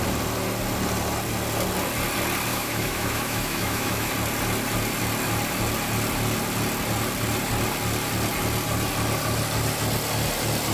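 Cordless reciprocating saw cutting through aluminium camper siding and the wooden strip on it. The saw runs without a break, with a steady loud buzz.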